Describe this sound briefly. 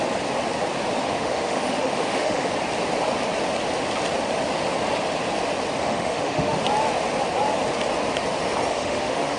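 Whitewater rapids rushing in a steady, unbroken wash of river water.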